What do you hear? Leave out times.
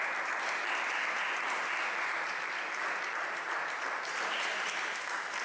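Audience applauding after a choral performance.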